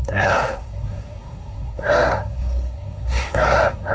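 Three faint, breathy inhalations about a second and a half apart: a person sniffing perfume freshly sprayed on the skin to judge its scent.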